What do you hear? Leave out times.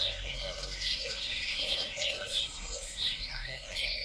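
Many small birds chirping and twittering in a dense, continuous chorus.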